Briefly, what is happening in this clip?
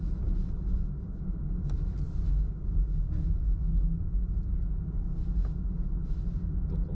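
A car driving slowly, its engine and tyre noise heard as a steady low rumble inside the cabin.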